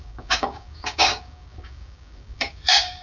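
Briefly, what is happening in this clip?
Scattered metallic clicks and clinks of a screwdriver prying at the internal parts of a 4L80E transmission case, around the input shaft.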